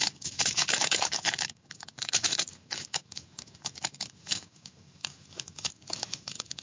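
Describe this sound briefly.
Small sachet crinkling and being torn open by hand.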